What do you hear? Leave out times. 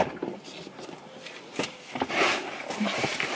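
A car seatbelt being pulled out and buckled, with clicks and clothing rustle, while a car door opens and someone climbs into the driver's seat.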